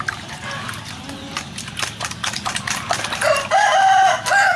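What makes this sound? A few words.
rooster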